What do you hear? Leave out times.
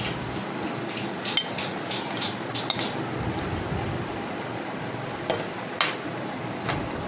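A metal spoon clinking and scraping against a bowl while stirring boiled chickpeas and potatoes with spices.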